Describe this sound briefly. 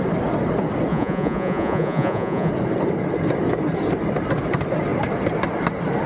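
Hermann Park miniature train's passenger cars rolling along the track, a steady rumble of wheels on rail with faint scattered clicks, heard from aboard an open car.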